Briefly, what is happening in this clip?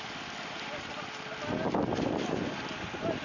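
Construction-site noise during a wet concrete pour.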